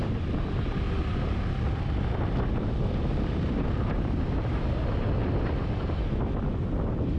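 Wind buffeting the camera microphone: a loud, steady rumble that is heaviest in the low end.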